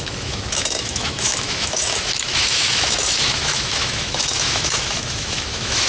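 A small sharp hand-forged blade cutting thorns off date palm fronds: irregular sharp snicks and clicks among the rustle of the fronds, with one especially sharp click about two seconds in.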